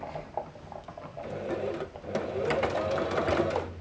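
Brother domestic electric sewing machine stitching at the start of a seam, back tacking to secure the stitch. It gives a few scattered ticks at first, then runs fast from about one and a half seconds in, with a brief break just past halfway, and stops just before the end.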